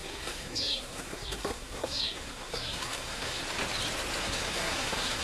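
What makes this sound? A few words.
bird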